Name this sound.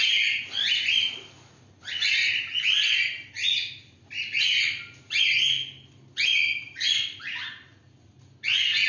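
cockatiel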